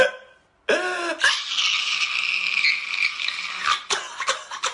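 A man wailing and sobbing loudly. After a short sob, his voice rises about a second in into a high, strained cry that is held for several seconds, with a brief break near the end.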